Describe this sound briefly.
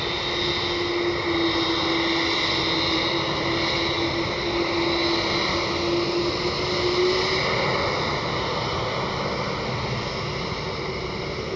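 Boeing 787-8 Dreamliner's twin turbofan engines whining steadily as the jet taxis, with a lower tone that slides up and down.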